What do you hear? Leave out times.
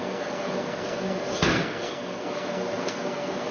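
Steady hum and noise of forge-shop machinery, with two sharp metal knocks as a hot steel billet is handled with tongs on the steel block.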